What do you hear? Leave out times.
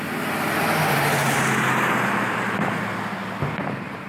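Aerial fireworks shells bursting.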